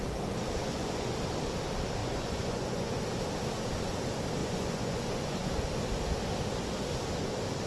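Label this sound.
waterfall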